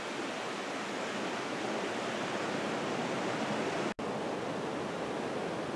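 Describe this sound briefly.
A flooded woodland stream, swollen by thaw and heavy rain, rushing through rapids as a steady loud roar of whitewater.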